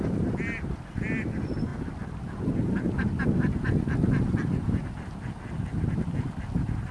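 Ducks quacking: two drawn-out calls about half a second in, then a quick run of short quacks, about four a second, in the middle, over a constant low rumble.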